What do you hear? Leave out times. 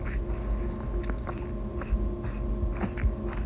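Needle and strong thread being pushed and drawn through a fox pelt to sew up a cut.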